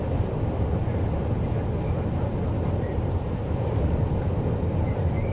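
Steady road and engine noise of a vehicle cruising at motorway speed, heard from inside the cabin.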